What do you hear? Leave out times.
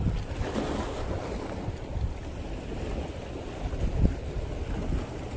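Small sea waves washing and splashing against shoreline rocks, with wind buffeting the microphone in irregular gusts.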